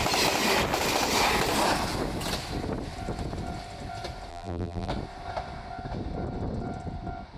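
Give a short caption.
A Japanese level-crossing warning bell dings steadily over and over.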